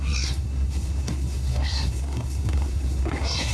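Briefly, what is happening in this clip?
Three-week-old kitten mewing.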